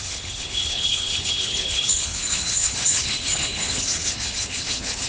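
Peanuts in their shells rattling and rustling in a flat bamboo winnowing tray as it is shaken back and forth, while sand sifts through the weave. It keeps up a steady rhythmic scraping.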